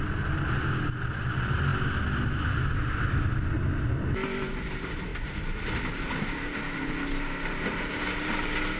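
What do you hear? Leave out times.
Turbocharged flat-four engine of a 2004 Subaru WRX rally car, driven hard, its pitch rising and falling as it accelerates and shifts.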